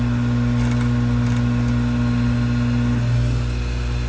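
Tecomec FL-136 chain grinder's electric motor running with a steady hum and whir while the saw chain is advanced to the next cutter. Near the end the spinning grinding wheel is brought down onto a cutter for a brief, loud, harsh grind, a light second sharpening pass on a badly dulled chain.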